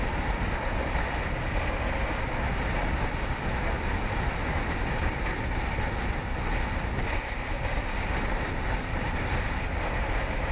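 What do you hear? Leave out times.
Kawasaki ZX-10R sportbike ridden at a steady speed: a constant rush of wind on the rider's microphone, with the inline-four engine running underneath.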